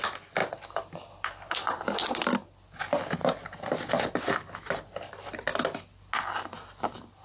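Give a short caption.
Small objects being taken out and handled: irregular clicks and knocks.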